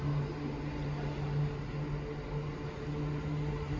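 A JR 209 series electric commuter train rolling past along the platform: a steady motor hum over the rumble of the wheels on the rails.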